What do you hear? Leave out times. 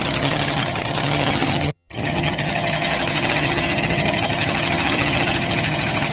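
Supercharged 540 cubic-inch big-block Chevy V8 with a 14-71 blower and E85 fuel injection, running loud.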